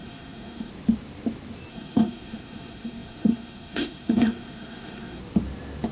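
A few small, sharp clicks and taps spaced irregularly, the loudest about three and a half seconds in: circlip pliers and a circlip clicking against a ball-screw support while the circlip is worked into its groove.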